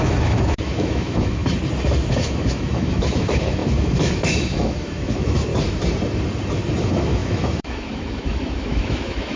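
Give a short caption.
Passenger train running at speed, heard from inside the coach: a steady low rumble with the wheels clacking over rail joints.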